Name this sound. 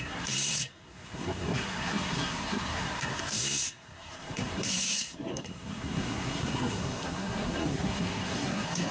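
impact wrench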